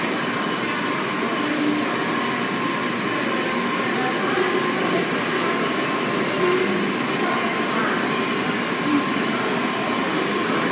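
Washington Metro train approaching through the tunnel into an underground station: a steady rumble, with a thin steady hum throughout.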